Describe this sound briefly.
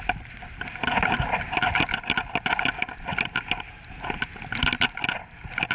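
Skis scraping and hissing over snow while skiing downhill, mixed with wind rushing over the microphone, full of irregular scrapes and knocks.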